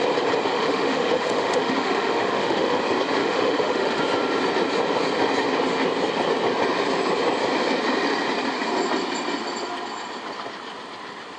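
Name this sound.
train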